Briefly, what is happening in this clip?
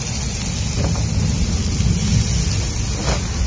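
Skewers of shrimp, meat and vegetables sizzling on a hot grill: a steady hiss over a low rush.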